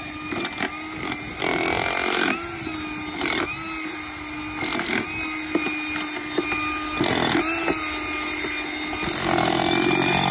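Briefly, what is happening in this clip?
Corded electric demolition hammer running continuously, with repeated loud stretches of chiseling as the bit breaks into concrete block.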